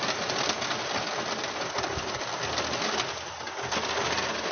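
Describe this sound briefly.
Steady rain pattering on a wooden-framed roof window, with a close spatter of drops hitting the glass.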